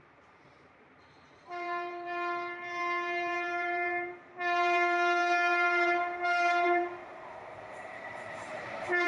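WAP-7 electric locomotive's horn sounding a string of long blasts between about two and seven seconds in, and a short blast just after nine seconds, as the express approaches at speed. From about ten seconds the rush of the locomotive and ICF coaches passing close by swells up and becomes the loudest sound.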